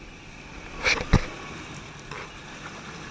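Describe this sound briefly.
Toyota Land Cruiser 80 Series four-wheel drive crawling along a muddy track past a low-mounted camera, its engine a low rumble.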